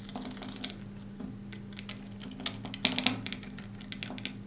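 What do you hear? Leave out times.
Light clicks and taps of small parts being handled on a table: a plexiglass plate, an aluminium load cell and its wires knocking against each other and the tabletop. The clicks come in scattered runs.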